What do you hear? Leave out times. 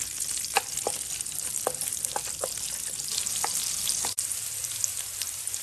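Sliced garlic and red chillies sizzling in hot oil in a wok, with a wooden spatula stirring and scraping against the pan.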